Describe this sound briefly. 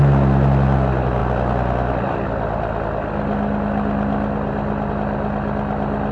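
6820 tractor engine running loudly.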